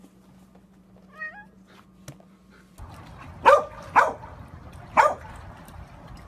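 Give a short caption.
Short animal cries from a pet: a few spaced cries.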